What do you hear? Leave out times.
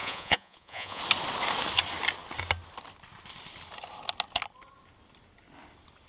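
Dry fallen leaves and brush rustling and crackling in several bursts as someone moves through them and settles into the leaf litter, with dull thuds of body movement.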